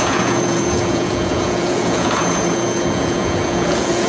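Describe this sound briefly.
Dirt Devil Easy Elite SD40010 canister vacuum running.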